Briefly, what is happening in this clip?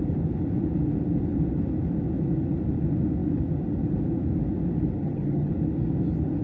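Steady engine and airflow noise inside a passenger airliner's cabin in flight: an even low rumble that does not change.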